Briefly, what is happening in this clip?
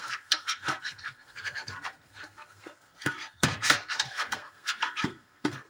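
A sponge scrubbing a metal mesh range-hood grease filter coated with salt, baking soda and vinegar, in a stainless steel sink.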